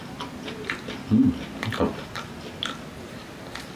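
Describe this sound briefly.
Close-up eating sounds: crunchy bites and chewing of fried cassava and raw green bird's-eye chili, with many wet mouth clicks.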